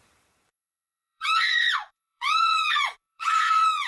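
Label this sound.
screams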